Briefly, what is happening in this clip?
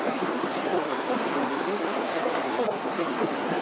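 A stream rushing steadily: an even, unbroken wash of water noise, with a few faint clicks.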